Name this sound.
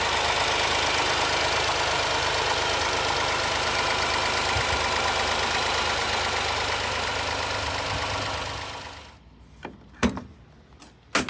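truck engine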